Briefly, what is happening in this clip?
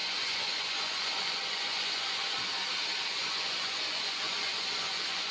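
Large vertical sawmill band saw running and cutting dry timber as logs are pushed through the blade: a loud, steady hiss of sawing over a constant hum.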